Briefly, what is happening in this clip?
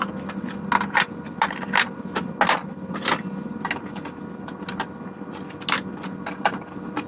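Metal hand tools and small hardware clinking and knocking against one another and the wooden cabinet as they are handled and hung up: many sharp, irregular clicks and clanks.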